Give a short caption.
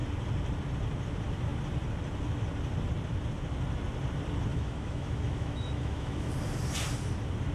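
Steady low rumble of idling diesel truck engines.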